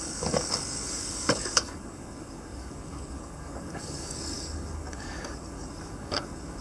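Light clicks and taps of small hand tools being handled at a workbench over a steady low hum; a high hiss stops sharply with a click a little over a second in.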